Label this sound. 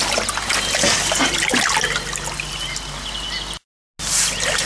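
water splashing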